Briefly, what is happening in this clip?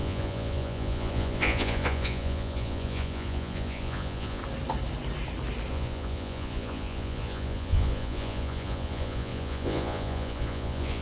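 A pan of beans cooking quietly on a gas stove.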